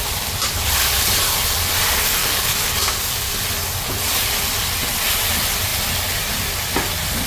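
Grated potato, onion and hog plums sizzling in hot oil in a wok as a metal spoon stirs them. The hiss swells for a few seconds while they are turned, with two sharp knocks of the spoon against the pan, about half a second in and near the end.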